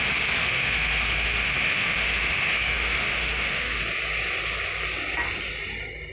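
Hot water poured into a hot pot of curry masala, the masala sizzling hard, the sizzle dying away over the last couple of seconds. A sharp clink near the end.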